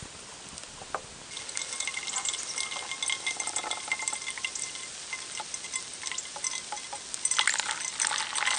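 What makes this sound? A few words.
pouring water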